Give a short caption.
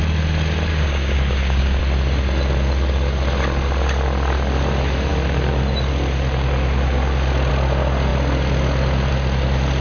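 Xenon gyrocopter's engine and pusher propeller running steadily at taxi power.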